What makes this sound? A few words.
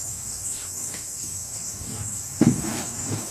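basket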